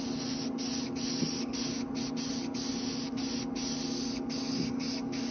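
Airbrush spraying paint: a steady hiss of air, cut by many brief gaps about twice a second, over a steady low hum.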